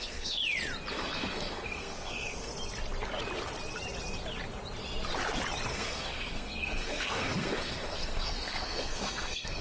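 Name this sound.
water lapping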